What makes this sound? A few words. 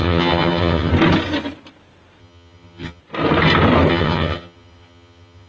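office chair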